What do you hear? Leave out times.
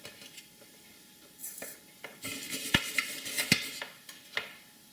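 Tools handled on a workbench while desoldering a chip from a circuit board: scattered clicks and metallic clatter.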